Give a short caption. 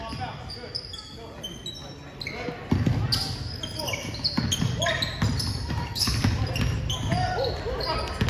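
Basketball being dribbled on a hardwood gym floor, its repeated bounces echoing in the hall, under indistinct voices of players and spectators.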